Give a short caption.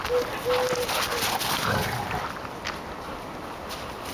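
Two dogs, a puppy and a larger dog, playing rough on grass.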